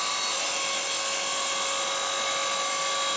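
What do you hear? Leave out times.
Electric hydraulic log splitter running with no log in it: the motor and pump whine steadily with several constant tones while the ram slowly pushes the block toward the wedge.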